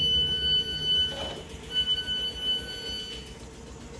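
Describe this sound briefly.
Door alert on a South Western Railway Class 455 electric multiple unit sounding three long high beeps as the door-open button is pressed.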